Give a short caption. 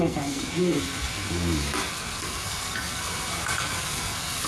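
A masala frying in oil in a stainless steel kadai, sizzling steadily while it is stirred with a steel ladle that clicks against the pan now and then.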